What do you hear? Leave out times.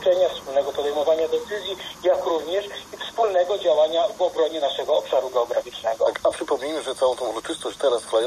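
Speech from a small television's speaker, thin and tinny, one voice talking on without a break.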